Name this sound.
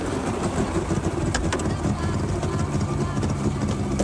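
car engine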